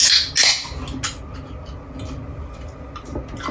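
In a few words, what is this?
drink can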